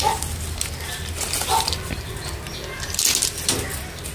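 A hand rustling through dry leaf litter and picking up land snails, with scattered rustles and clicks of shells; the loudest about three seconds in.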